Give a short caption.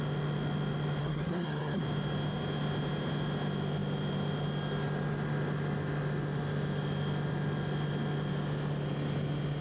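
Rotax 912 four-cylinder engine and propeller of a BushCaddy R-80 ultralight floatplane running steadily in level flight, heard from inside the cockpit as an unchanging drone with a thin, steady high whine above it.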